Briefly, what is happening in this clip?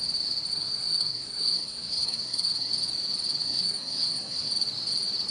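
Crickets trilling faintly and steadily at one high pitch.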